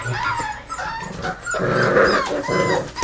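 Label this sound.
puppy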